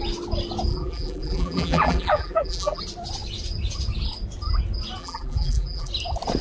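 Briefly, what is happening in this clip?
A flock of domestic turkeys calling while feeding.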